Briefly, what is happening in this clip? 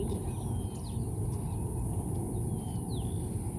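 Several faint, short bird chirps over a low, steady background noise.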